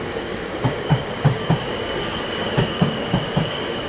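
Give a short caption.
Train running on rails: a regular clickety-clack of wheels knocking over rail joints in repeating groups, over a steady rolling hum.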